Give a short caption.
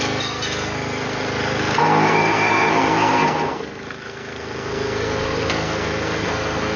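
Engine and vibrator of a mobile cement hollow block machine running steadily with a rattling, jackhammer-like vibration.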